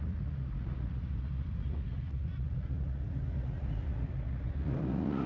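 Car engine and exhaust running with a loud, steady low drone as the car cruises slowly down the street. About four and a half seconds in, a pitched sound that wavers up and down joins in for a second or so.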